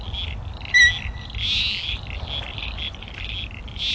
Soundscapes > Nature
AMBBird AMBSwmp Frogs Waterfowl BlackSwans
Ambient sounds of Frogs, water flown and Black Swans in an urban wetland around midday on a warm and overcast winters day. Processed in Reaper with iZotope noise reduction to remove distant traffic sounds.
ambient, waterfowl, field-recording, frogs, soundscape, ambience, atmosphere, wetlands, urban, swans